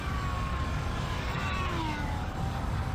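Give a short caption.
Electric motors and propellers of a small foam RC C-17 Globemaster III model whining in flight. The pitch wavers.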